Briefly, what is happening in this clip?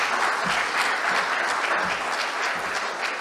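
Audience applauding.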